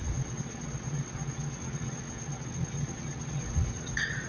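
Cricket trilling: a faint, steady, high-pitched pulsing tone, with a brief soft rustle about four seconds in.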